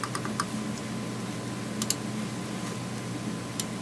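Computer mouse clicking: a quick run of small clicks right at the start, then single clicks about two seconds in and near the end, over a low steady hum.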